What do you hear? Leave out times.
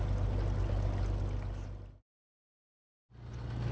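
Truck-mounted well-drilling rig's engine running steadily, with water gushing from a hose into the steel portable mud pit.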